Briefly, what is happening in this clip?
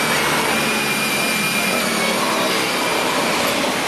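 Cordless drill spinning a Shindaiwa 345 chainsaw engine over by its flywheel nut, in place of the pull starter, a steady whir.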